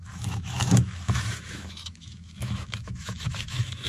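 Fillet knife cutting along a crappie's back: a run of short scratchy strokes as the blade scrapes through the scales and skin.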